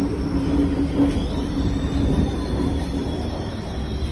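Alstom 1981-stock (5700 series) metro train heard from inside the car, slowing into a station: low running rumble with a steady hum that fades out about two seconds in, and a high squeal from about one and a half seconds in that slides slightly down in pitch.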